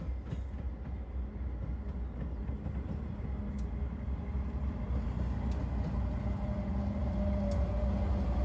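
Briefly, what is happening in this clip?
MRS AC44i diesel-electric locomotive passing close.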